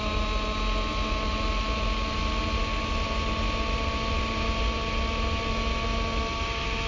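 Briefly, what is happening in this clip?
Yamaha KT100 single-cylinder two-stroke kart engine at full throttle, its pitch climbing slowly and steadily down a long straight.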